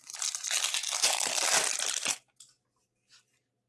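A foil trading-card pack being torn open, the wrapper crackling and crinkling for about two seconds before it stops.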